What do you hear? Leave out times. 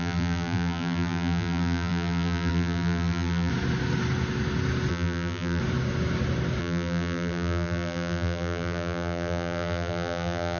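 Combine harvester cutting corn, its diesel engine and threshing running as a steady drone with a constant low hum.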